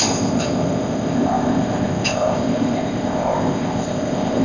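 Two sharp metallic clinks about two seconds apart, the first the louder, as grated coconut is put into a stainless steel mixer-grinder jar.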